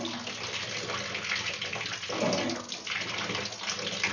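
Water running steadily from a bath mixer's spout as an electric water heater drains back through its hot-water line, with the sound of air being sucked into the tank through the open end of the disconnected cold-water hose.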